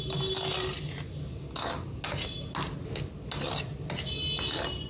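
Steel spoon stirring dry gram flour and spices in a bowl, scraping and clinking against the bowl in repeated irregular strokes.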